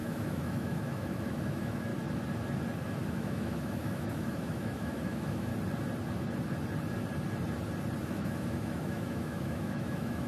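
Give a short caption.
Paint booth ventilation fan running with a steady rushing noise and hum, under the hiss of a compressed-air spray gun laying down primer.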